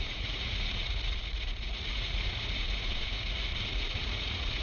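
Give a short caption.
Car driven at speed on a race track: its engine running and wind rushing over an outside-mounted camera, a steady, dense noise with a constant hiss and a low rumble.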